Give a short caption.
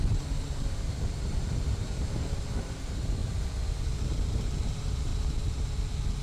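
Syma X8W quadcopter's four motors and propellers whining steadily in flight, with heavy wind buffeting on the onboard camera's microphone.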